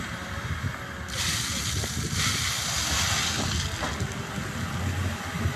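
JCB backhoe loader's prototype hydrogen-fuelled combustion engine running under load with a low rumble. From about a second in until about four seconds in, a loud hiss of gravel pouring from the tipped front loader bucket onto the stockpile.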